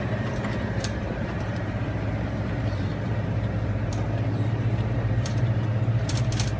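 Shopping cart being pushed across a carpeted store floor: a steady low rumble with scattered clicks and rattles.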